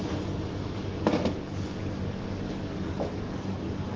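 A machine's motor humming steadily, with a short clatter about a second in.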